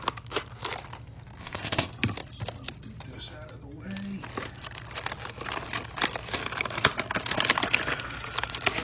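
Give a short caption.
A stiff plastic blister pack and its card backing being cut with scissors and pulled apart by hand, with crinkling, crackling and tearing of the plastic.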